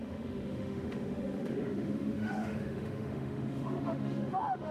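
Motorcycle engines idling steadily, with scattered voices of a crowd talking over them.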